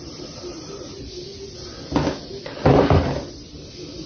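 Butane soldering iron running with a faint steady hiss. Solder is fed to its hot tip, with a brief noise about two seconds in and a louder one about three seconds in.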